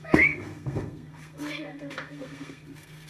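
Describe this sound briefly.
Guinea pig giving several short, high, rising squeaks.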